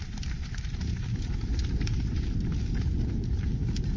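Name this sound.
wind noise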